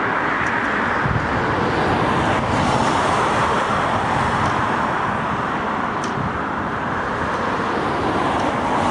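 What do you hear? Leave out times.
Steady road traffic noise from cars passing on the adjacent road, a continuous hiss of tyres and engines.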